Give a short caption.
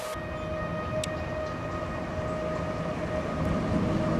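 Electric commuter train noise: a rushing rumble that swells and fades in a few passes, over a steady high hum.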